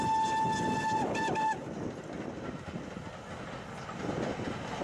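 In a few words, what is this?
steam train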